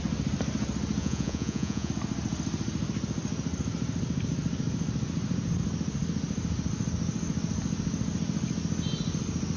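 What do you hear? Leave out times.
Steady low rumble throughout.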